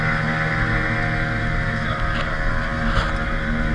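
Small motorboat's engine running steadily underway, a constant drone, with water rushing along the hull.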